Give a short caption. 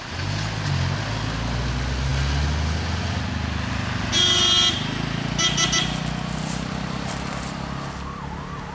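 Traffic on a hairpin bend of a mountain ghat road: car, motorcycle and bus engines passing, with several short horn toots.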